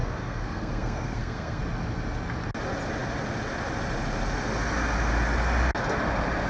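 Flatbed tow truck's engine running steadily among street traffic noise, its low rumble swelling for a second or so before a brief dropout about six seconds in.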